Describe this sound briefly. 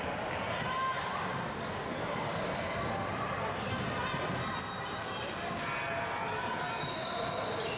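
Basketball game play echoing in a large gym: a ball bouncing on the hardwood floor and distant voices of players and onlookers. There are bursts of short, high-pitched squeaks from sneakers on the court several times.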